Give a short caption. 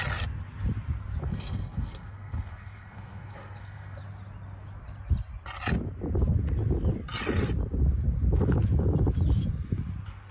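Small trowel scraping and tapping on bricks and mortar as bricks are laid one after another.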